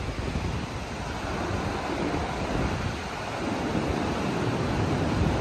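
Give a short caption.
Loud, steady rush of a waterfall in high flow, heard close over the falls from a footbridge.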